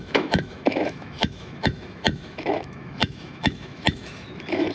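Hammer striking a wide masonry chisel held on a concrete retaining-wall cap block, cutting the block by hand: about nine sharp metal-on-metal blows in three groups of three, roughly half a second apart.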